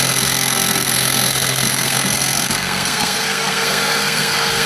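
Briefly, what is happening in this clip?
Tramontina jigsaw running steadily, its reciprocating blade cutting through a pine board.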